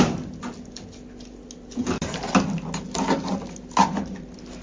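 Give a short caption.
Metal spoons clinking and scraping against steel pots and bowls as soup is scooped and stirred, in a string of separate clinks and knocks.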